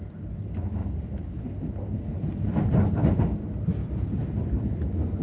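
Running noise inside a JR West 225-series electric train in motion: a steady low rumble of wheels on rail, with a louder spell of clattering about two and a half to three and a half seconds in.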